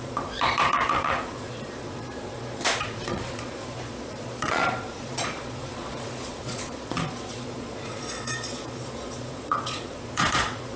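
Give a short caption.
A utensil knocking and clinking against a plastic mixing bowl in scattered bursts as lye solution and oils are stirred together for cold-process soap, over a steady low hum.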